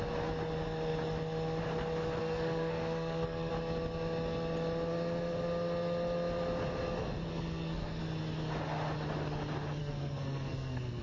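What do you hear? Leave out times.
Motorcycle engine running at steady high revs over wind noise.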